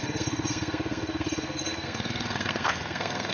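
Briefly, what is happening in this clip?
A small engine running steadily with a fast pulsing hum.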